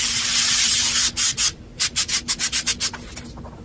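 Soft pastel stick scraping on pastel paper: one long stroke for about the first second, then a string of short, quick strokes.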